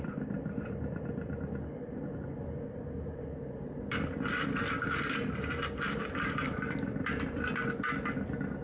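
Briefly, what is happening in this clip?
Slate pencils handled in a metal bowl of water, clinking and scraping against one another and the bowl in bursts of quick clicks.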